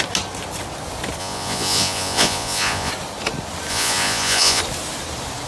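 Three sharp plastic clicks about two seconds apart, the last the loudest, over a low steady background rumble: the plastic ignition-coil cover on a BMW M54 inline-six being pressed and snapped back into place.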